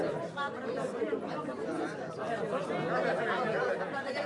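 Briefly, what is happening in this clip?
Several people talking over one another in a steady, indistinct chatter, with no single clear voice.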